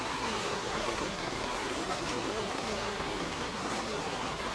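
Light rain falling steadily, an even hiss with a few faint drip ticks and a low rumble underneath.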